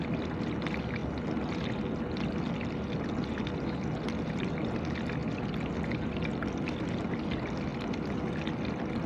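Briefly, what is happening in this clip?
GE dishwasher running mid-cycle: a steady rush of spraying, splashing water over the constant hum of its wash pump.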